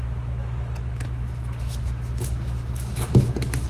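Paper die-cut stickers handled and set down on a table: faint rustles and light clicks, with one louder tap a little past three seconds in, over a steady low hum.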